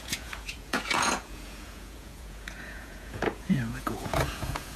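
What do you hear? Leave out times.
Scattered light clicks and taps of stamping tools (clear stamps, an acrylic block and an ink pad) handled on a card-making platform while stamping.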